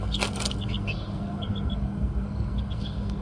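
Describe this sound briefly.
Young chicks peeping, with many short high chirps in quick runs, over a steady low hum.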